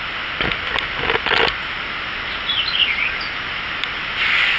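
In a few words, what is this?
outdoor ambience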